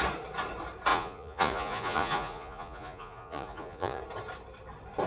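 A run of sharp knocks and clatter over a rustling noise, starting suddenly, then thinning to single knocks about every half second.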